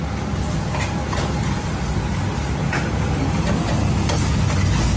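A spatula stirring a thick, dry mutton fry in a non-stick pan, knocking against the pan with a few scattered light clicks over a steady low hum.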